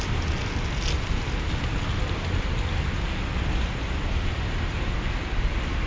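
Steady outdoor background noise: an even hiss over a low rumble, with a few faint clicks about half a second in.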